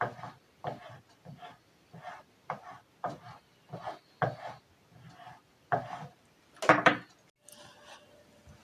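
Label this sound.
scraper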